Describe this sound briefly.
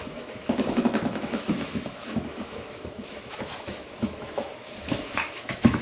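Labradoodle puppies scuffling and playing on a fleece blanket over a hard floor: scattered light taps and knocks.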